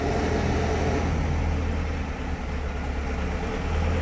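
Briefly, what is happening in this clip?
Backhoe loader's Cummins B3.3 four-cylinder diesel engine running steadily as the machine drives.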